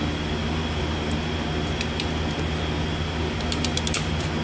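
Hand crimping tool squeezing a spade connector onto a wire: a few faint clicks, then a quick run of small clicks near the end ending in a sharper click as the crimp closes, over a steady low hum.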